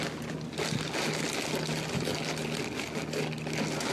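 Clear plastic bag crinkling and rustling as a headset is worked out of it by hand, loudest near the end.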